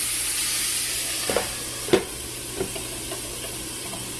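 Chopped banana flower and onion sizzling in a frying pan while being stirred with a wooden spatula. About one and a half seconds in, a few sharp knocks and a clink come as a glass lid is set on the pan, and the sizzle goes a little quieter under it.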